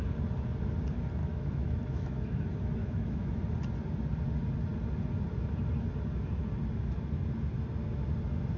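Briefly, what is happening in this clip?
Steady cabin noise of an Embraer 175 airliner on approach, heard from a window seat over the wing: its GE CF34-8E turbofans and the rushing airflow blend into a constant low rumble.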